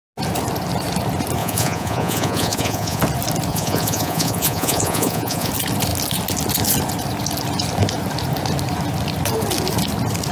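Two kittens licking at a squeezable cat-treat tube: faint, quick wet clicks and smacks over quiet room tone.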